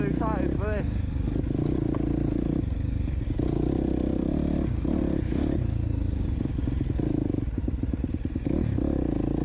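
Enduro dirt bike engine pulling along a tight wooded trail, the throttle opened and shut again and again so the revs keep rising and dropping, with a quick choppy stretch of on-off throttle about two-thirds of the way through.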